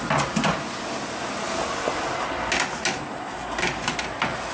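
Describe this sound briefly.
Plastic stacking trays of a food dehydrator being handled: a series of light clicks and knocks in small clusters.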